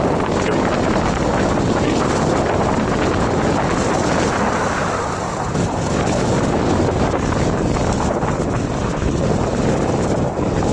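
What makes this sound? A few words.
vehicle wind noise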